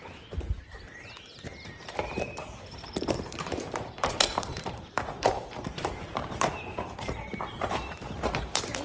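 Horse's hooves clip-clopping on a gravel and stone yard as the ridden horse moves off. The hoofbeats start sparse and come steadily and close together from about three seconds in.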